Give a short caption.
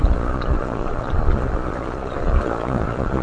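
Water lapping and gurgling against a small boat's hull with wind buffeting the microphone, a steady rushing noise with a few low knocks.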